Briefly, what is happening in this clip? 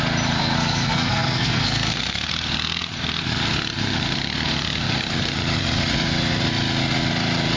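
Small engines of a John Deere garden tractor and ATVs running close by as they drive across a field, the engine note shifting up and down with the throttle.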